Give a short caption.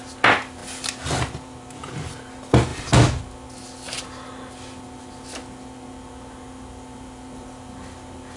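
A few sharp knocks and taps from small parts and tools handled on a workbench.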